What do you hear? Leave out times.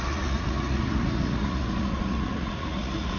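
A CSX diesel freight train passing.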